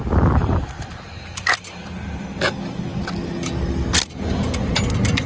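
Formed plastic sign letter being pried off a wall with a flat plastic pry tool: a short scrape of tool and plastic against the wall, then three sharp clicks and snaps as the letter's stud posts work loose.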